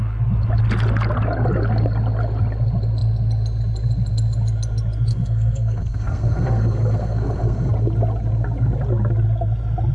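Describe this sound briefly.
Underwater sound picked up through a camera housing: a steady low hum.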